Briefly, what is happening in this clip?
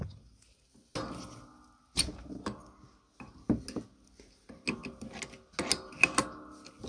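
Spanners and an adjustable wrench working a nut off the metal throwing arm of a clay-pigeon trap: irregular metallic clinks, knocks and scraping of steel tools on metal, with a few louder knocks.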